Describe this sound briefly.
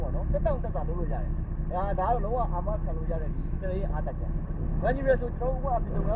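Diesel engine of a Hino truck running at a steady low drone, driving the hydraulics of the Tadano truck-mounted crane as its hook is lowered.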